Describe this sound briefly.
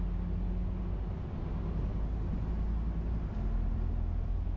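Scania N230UD double-decker bus heard from inside the lower deck while on the move.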